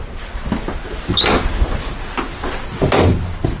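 Wooden bathroom door of a travel trailer being opened: a short click with a brief squeak about one and a half seconds in, then a knock about three seconds in.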